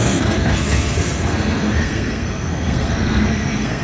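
Norfolk Southern coal train's freight cars rolling past, steady wheel-on-rail noise that eases off slightly over the first two seconds.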